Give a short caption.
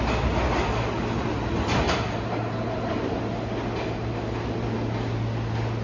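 New York City subway train running.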